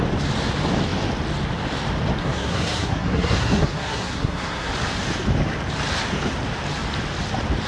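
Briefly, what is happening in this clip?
Wind buffeting the microphone over choppy water, with small waves splashing and swishing again and again.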